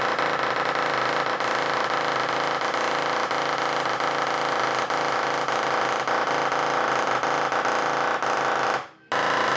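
FlyMarker Pro dot-peen marking machine hammering its pin into an aluminium sheet, a loud, continuous rapid rattle that the wooden table beneath amplifies. It stops for a split second about eight and a half seconds in, then carries on.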